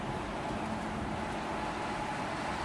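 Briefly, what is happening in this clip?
Nissan Patrol Y60 cruising at motorway speed through a road tunnel, heard from inside the cabin: steady engine, tyre and road noise.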